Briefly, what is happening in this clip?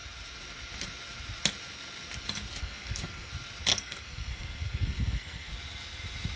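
Half-dollar coins clinking against one another and the plastic tray as a K'nex coin pusher shoves them forward.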